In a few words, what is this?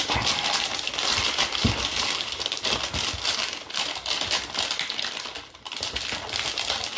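plastic bag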